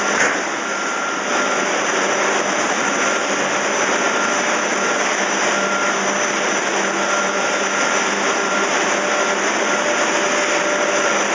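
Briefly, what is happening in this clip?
Fish feed and pet food plant machinery running with a steady mechanical whir and a few constant tones.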